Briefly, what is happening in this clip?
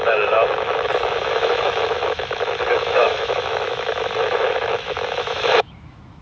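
Another station's voice coming through the speaker of a TYT TH-8600 VHF/UHF mobile radio.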